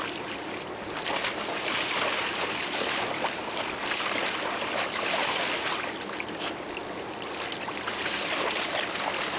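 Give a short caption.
Water splashing and sloshing in a plastic kiddie pool as a Siberian husky paddles and plays in it, with many quick splashes.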